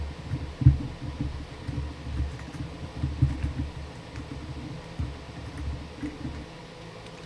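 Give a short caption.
Desk-clamp mount of a microphone boom arm being fitted and tightened onto a desk: irregular low knocks and thumps in two bouts.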